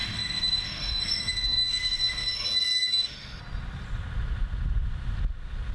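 Railway coaches rolling past with their wheels squealing in high steady tones. The squeal fades out about halfway through, leaving a low rumble of wheels on rail.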